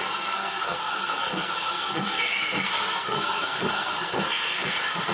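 BR Standard Class 4 tank steam locomotive 80104 working a train slowly, with steady exhaust beats about two a second over a constant hiss of steam.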